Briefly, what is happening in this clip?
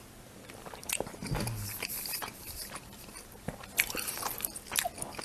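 Mouth sounds of a man eating.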